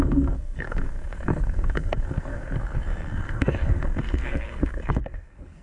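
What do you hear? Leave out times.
Water sloshing and splashing around a waterproof action camera held at a river's surface.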